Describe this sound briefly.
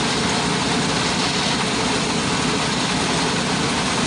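Truck-mounted mobile rice hulling machine (selep) running steadily under its engine, a constant loud mechanical noise that holds the same level throughout.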